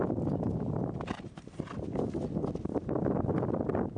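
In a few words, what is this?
horse hooves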